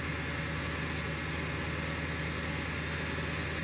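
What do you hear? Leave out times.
Ford F-550 tow truck's engine running steadily at a raised idle with the PTO engaged to drive the bed and wheel-lift hydraulics.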